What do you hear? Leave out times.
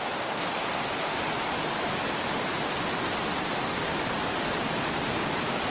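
Small waterfall close to the microphone: a steady, loud rush of falling water.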